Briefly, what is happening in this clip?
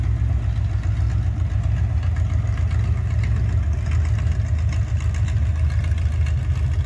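Carburetted Ford 302 Windsor V8 running steadily on open-ended exhaust headers, with no mufflers.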